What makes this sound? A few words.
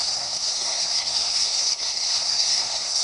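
ice travel noise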